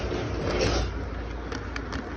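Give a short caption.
Model intermodal train running along its track.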